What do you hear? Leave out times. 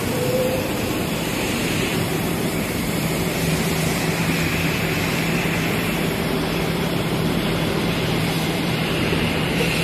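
Steady machinery noise from laser welding and cladding equipment: a constant low hum over an even hiss.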